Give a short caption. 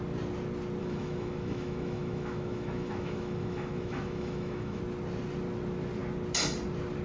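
Front-loading clothes dryer running: a steady motor and drum hum with a droning tone, and faint light ticks from inside the turning drum.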